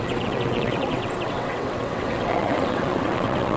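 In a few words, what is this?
outdoor ambience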